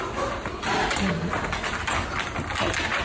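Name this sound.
dog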